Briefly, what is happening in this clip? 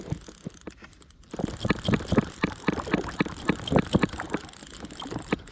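Fly reel's click-and-pawl ratchet clicking as line is wound in on a hooked rainbow trout.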